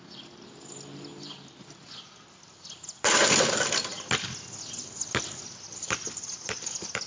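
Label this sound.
basketball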